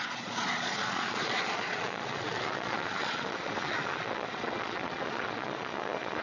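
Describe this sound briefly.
Military jet engines at take-off power, loud and continuous, as combat jets roll down the runway and climb away.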